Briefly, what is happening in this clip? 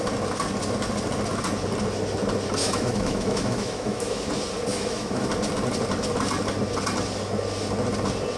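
Printing machine running: a steady motor hum with a continuous stream of small mechanical clicks and rattles.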